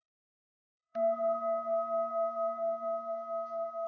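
A single struck metal tone rings out about a second in and sustains, wavering in a slow pulse about four times a second as it slowly fades.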